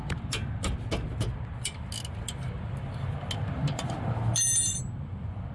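Hand ratchet clicking a few times a second in irregular strokes as it turns a nut on the car's front suspension. About four and a half seconds in, a brief high metallic ring as a steel wrench strikes metal.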